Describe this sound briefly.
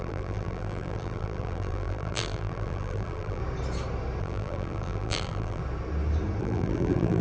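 Inside a NovaBus LFS CNG city bus on the move: the Cummins 8.9 L ISL-G natural-gas engine and road noise run steadily, with sharp interior rattles now and then.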